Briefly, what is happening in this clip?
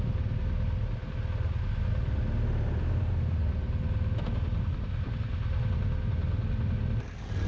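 BMW R1200GS adventure motorcycles riding on gravel: steady engine rumble mixed with wind and road noise.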